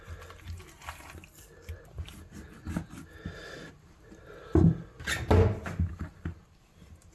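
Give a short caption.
Hands handling a raw whole rabbit carcass on a plastic cutting board: soft, wet handling of the meat, broken by several short, sharp knocks against the board.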